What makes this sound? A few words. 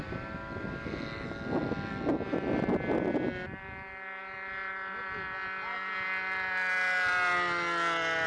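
model airplane engine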